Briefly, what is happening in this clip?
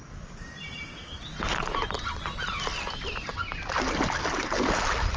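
Birds chirping in short calls over a quiet river bank.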